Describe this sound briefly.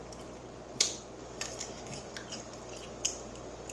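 Close-up eating sounds from a mouthful of fried chicken: chewing with irregular wet clicks and lip smacks.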